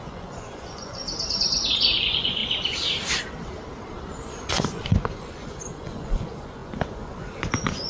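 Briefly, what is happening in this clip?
High, rapidly pulsing trilled calls of outdoor wildlife come in three bouts.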